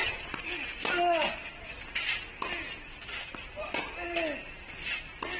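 Tennis rally: racket strikes on the ball about every one and a half seconds, with fainter ball bounces between. After every second strike one player lets out a short grunt that falls in pitch.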